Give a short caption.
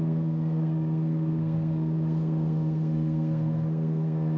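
An engine running at a steady speed.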